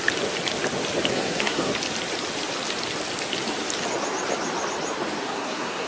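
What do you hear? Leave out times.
Round fish balls deep-frying in hot oil in a wok: a steady sizzle with small spattering crackles, its tone changing abruptly a few times.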